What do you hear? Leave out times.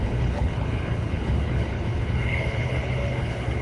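Sapporo streetcar sasara broom snow-clearing car running along the track away from the listener.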